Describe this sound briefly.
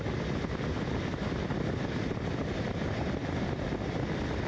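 SUV accelerating hard from a standstill.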